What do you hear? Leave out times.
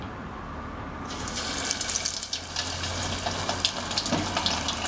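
Bone-in rib meat deep-frying in hot oil.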